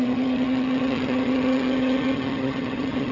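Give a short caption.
Citroën C2 R2 rally car's 1.6-litre four-cylinder engine heard from inside the cockpit at speed, its note climbing and dipping with throttle and gear changes.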